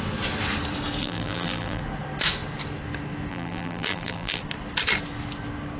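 Elite Force Legends Saddle Gun, a CO2-powered lever-action airsoft rifle, fires a single sharp shot about two and a half seconds in. A few lighter clicks follow a second and a half later.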